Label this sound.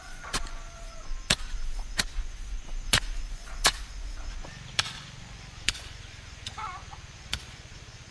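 chopping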